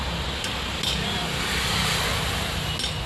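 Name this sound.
vehicle, hammer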